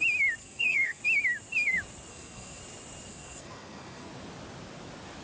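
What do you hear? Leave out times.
A bird whistles five short notes in quick succession, each falling in pitch, over a steady high hiss.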